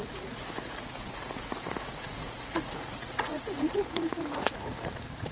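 Bicycle tyres rolling along a paved path: a faint crackling hiss with scattered small clicks and rattles.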